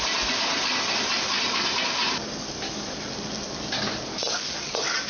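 Stir-frying in a wok over a high gas flame: a loud, steady sizzle and burner roar that drops off about two seconds in. It is followed by a ladle knocking and scraping as the stir-fried offal and vegetable topping is spooned onto a bowl of ramen.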